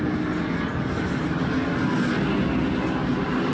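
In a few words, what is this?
engine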